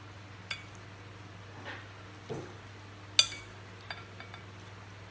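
Metal spoon and ladle clinking against ceramic bowls and a plate while serving broth: several separate clinks, the sharpest and ringing about three and a half seconds in. A low steady hum runs underneath.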